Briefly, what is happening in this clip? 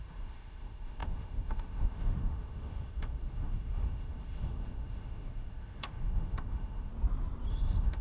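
Wind rumbling and buffeting on the microphone, with a few short sharp knocks and clicks of wooden slats and tools being handled.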